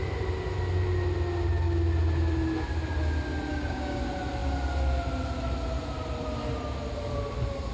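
Seibu 2000 series electric train running, its traction motor and gear whine gliding slowly down in pitch over a low rumble as the train slows. Two sharp knocks come near the end.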